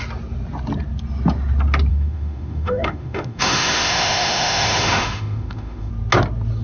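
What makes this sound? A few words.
cordless drill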